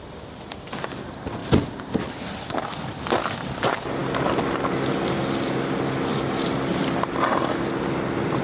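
Insects singing on one steady high note, with a few sharp knocks and clicks as things are handled on a table. About three and a half seconds in, a louder steady rushing noise with a low hum joins in.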